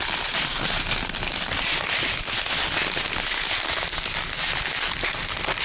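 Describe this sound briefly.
Clear plastic packaging bags crinkling and crackling as they are handled, with many small crackles in quick succession.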